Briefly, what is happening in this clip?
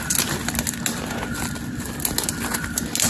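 Irregular crunching and crackling of dry leaves, pine needles and twigs underfoot, from walking through woodland undergrowth, over a faint steady hum.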